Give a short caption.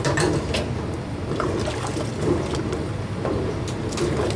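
Busy soba-shop kitchen.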